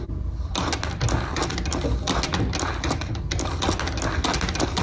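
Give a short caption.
Treadle sewing machine stitching free-motion lace, the needle going through the hooped work in a steady, rapid run of light mechanical clicks.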